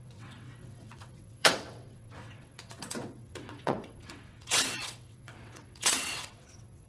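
A cordless power tool run in several short bursts to undo the gear-selector nut on the selector shaft, with a sharp metal clack about one and a half seconds in.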